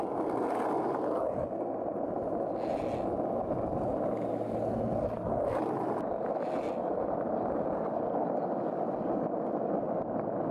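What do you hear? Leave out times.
Skateboard wheels rolling over rough asphalt: a steady, continuous rumble, heard close up from a board that is being ridden.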